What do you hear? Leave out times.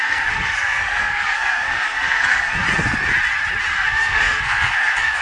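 A huge flock of Canada geese and snow geese honking as it circles low overhead: a dense, unbroken din of countless overlapping calls.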